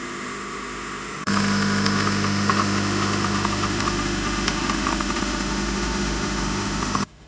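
De'Longhi pump espresso machine brewing, its vibration pump buzzing with a steady hum as espresso pours. The hum steps up louder about one and a half seconds in and cuts off abruptly near the end.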